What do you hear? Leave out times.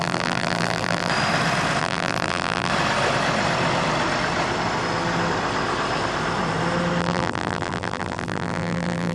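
Tractor engine running with a tractor-driven bale processor, a steady loud mechanical noise as it shreds and spreads straw.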